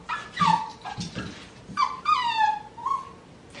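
Cavapoo puppy whimpering: a few short high whines in the first second, then a longer whine about two seconds in that falls in pitch.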